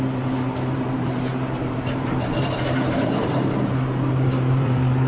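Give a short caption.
Thyssenkrupp elevator heard from inside the cab as it travels down one floor.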